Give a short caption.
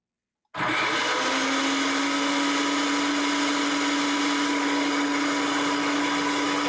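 Countertop blender running at speed on raw cashews and water being made into cashew cream.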